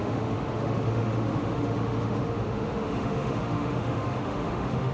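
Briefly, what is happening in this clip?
Moving bus heard from inside: the engine's steady low hum with road noise.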